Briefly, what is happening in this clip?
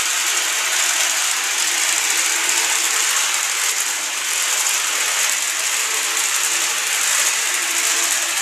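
N-gauge model trains running on plastic viaduct track: a steady dense rattle of small metal wheels on the rails, with a faint hum from the motors.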